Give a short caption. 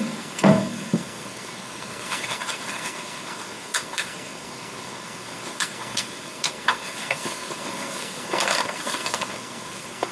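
Sparse, irregular clicks and light taps, about a dozen in all, from the push buttons of an emergency lightbar's control box being pressed and the box handled on a table.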